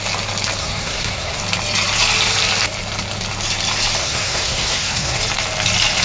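Semolina-and-potato snack pieces deep-frying in hot oil in a kadai: a steady sizzle that grows louder for about a second from roughly two seconds in, then drops back.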